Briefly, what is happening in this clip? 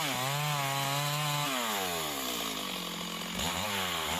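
Stihl two-stroke chainsaw cutting through timber at high revs, its engine pitch repeatedly dipping as the chain bogs under load and recovering.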